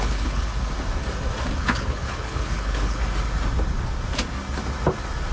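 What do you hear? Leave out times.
A sport-fishing boat's engines running with a steady low rumble, under wind and water noise.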